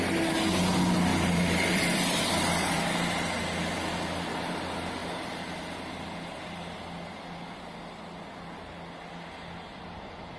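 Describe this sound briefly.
A GWR intercity passenger train passing close by at speed.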